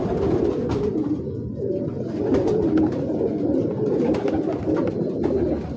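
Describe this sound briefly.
Domestic pigeons cooing continuously, low warbling calls running into one another.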